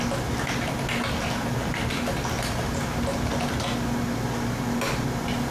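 Computer keyboard typing: irregular key clicks a few per second, with one sharper keystroke about five seconds in, over a steady low hum.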